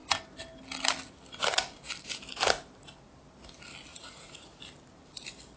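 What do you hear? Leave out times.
A metal mesh strainer is set down in a glass bowl with a short ringing clink.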